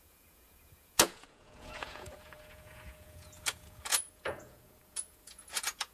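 A single loud hunting-rifle shot about a second in, followed by a scatter of smaller sharp clicks and knocks over the next few seconds.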